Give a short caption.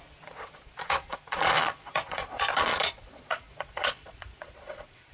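A metal pipe clinking, knocking and scraping against the metal vise clamp and base of a cut-off saw as it is laid in and set against the clamp. It is a scatter of small clicks with a short stretch of scraping in between.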